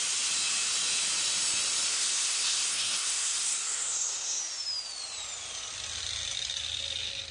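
Electric angle grinder with a thin cutting disc running free with a steady high whine, then switched off about a third of the way in, its pitch falling steadily as the disc spins down until it stops near the end.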